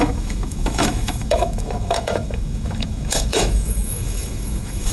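Scattered handling clicks and knocks from an electric kettle's cord and plug being picked up and moved, then two sharp clicks close together about three and a half seconds in as the plug is pushed into a wall socket.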